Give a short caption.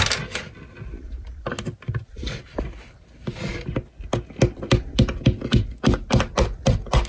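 Plastic pinball playfield inserts being pushed out from behind and handled on the wooden playfield: irregular sharp clicks and knocks.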